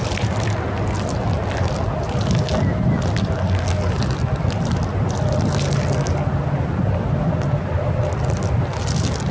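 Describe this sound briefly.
Coffee mixture splashing and sloshing in short spells as it is poured from a container onto cotton shirts, over a steady low rumble of wind on the microphone.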